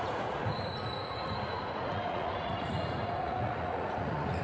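Steady din of a crowd of spectators at a game, many voices at once with no single speaker standing out.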